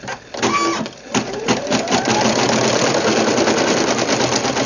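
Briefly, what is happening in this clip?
Brother NV2600 computerized embroidery machine stitching at speed: a fast, even needle rattle over its motor hum.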